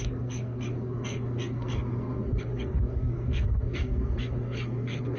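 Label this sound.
pen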